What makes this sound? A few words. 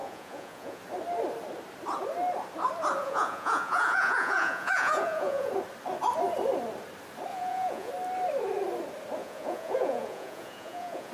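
owl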